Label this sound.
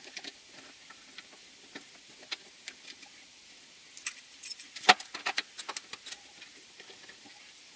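welder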